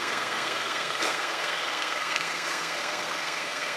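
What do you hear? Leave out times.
A steady machine-like hum with faint high whining tones, holding level throughout.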